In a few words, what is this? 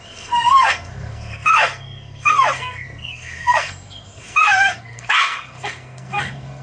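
dog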